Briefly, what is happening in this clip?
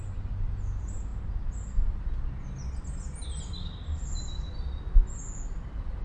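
Several songbirds singing: one bird repeats a high thin note over and over, while others add short chirping phrases. Under them is a steady low rumble, with a few brief low thumps.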